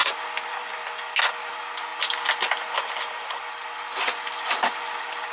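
Kitchen utensils and dishes being handled during counter cleanup: about six scattered light clicks and knocks, a second or so apart, over a steady low hum.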